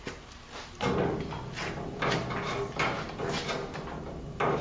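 A run of scrapes and knocks, about six of them, as a power-tool cord is pulled and dragged across a rusty steel plate and loader bucket.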